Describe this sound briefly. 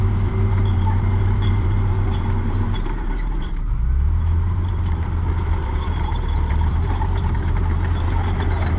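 Komatsu bulldozer's diesel engine running steadily under load as the blade pushes dirt.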